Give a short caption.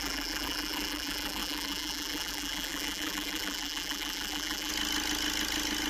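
Four-cylinder common-rail diesel engine idling steadily.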